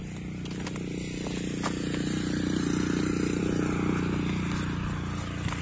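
A small engine droning steadily, growing louder to a peak about three to four seconds in and then fading away.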